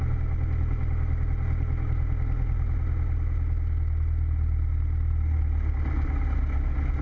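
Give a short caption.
Cessna single-engine piston engine and propeller running at low power while taxiing.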